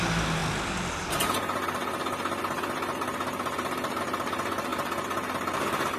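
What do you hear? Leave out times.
Tractor engine sound running and revving.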